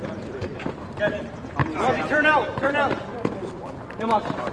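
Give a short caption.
Soccer ball being kicked on an arena court.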